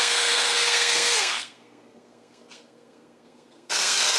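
Power drill with a small twist bit boring through the metal tonneau cover, running at a steady whine and winding down about one and a half seconds in. After a short lull, a cordless stick vacuum starts abruptly near the end with a steady high-pitched whine, sucking up the metal drill shavings.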